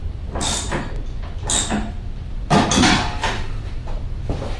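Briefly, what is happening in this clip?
A string of short, irregular scraping and rasping handling sounds as parts are worked by hand on a snowblower's handle and chute.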